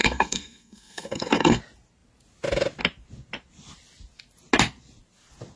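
Handling noises of stamping supplies on a cutting mat: a clear acrylic stamp block and clear stamp set down and picked up, heard as about five short knocks and rustles, the loudest about one and a half seconds in.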